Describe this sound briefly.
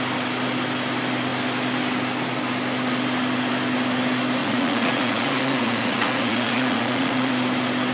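Large-format flatbed inkjet printer running as it prints onto fabric, a steady machine hum with a constant low drone.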